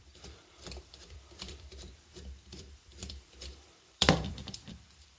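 Light, irregular clicks and taps of a screwdriver and gloved hands working the last screw out of a motorcycle carburetor's float bowl lid, with one sharp knock about four seconds in.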